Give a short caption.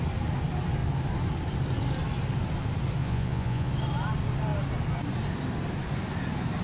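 Steady city street traffic: a continuous low rumble of cars and motorcycles passing on the road, with faint scattered voices of passers-by.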